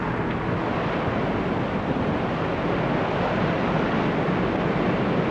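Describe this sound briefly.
Ocean surf washing in steadily.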